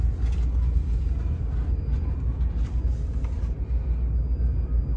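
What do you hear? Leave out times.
Steady low rumble with faint rustles and clicks, the handling noise of a phone's microphone as the phone is held and moved about while filming.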